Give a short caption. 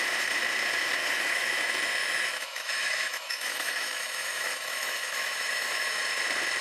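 Portable bandsaw running and cutting a slot into a Damascus steel knife tang: a steady whine from the saw with the rasp of the blade biting the steel.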